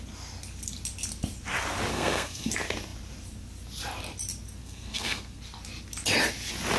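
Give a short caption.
Two dogs play-wrestling on carpet: scuffling with short sharp snaps and huffs.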